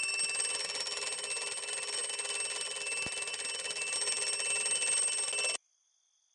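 Mechanical twin-bell alarm clock ringing, a fast steady clatter of the hammer on the bells, which cuts off suddenly about five and a half seconds in.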